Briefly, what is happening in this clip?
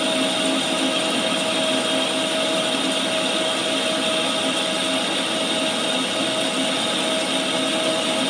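Metal lathe taking a continuous turning cut on a spinning metal workpiece with a carbide insert tool: a steady cutting hiss over the machine's running whine.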